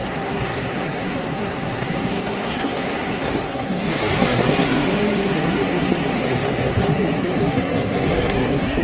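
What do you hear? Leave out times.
Moving sea water: a steady rushing wash of current and small waves along a rocky shore.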